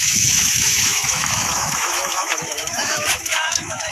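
Water splashing and sloshing, with people talking in the background.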